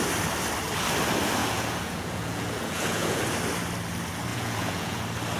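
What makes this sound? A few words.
waves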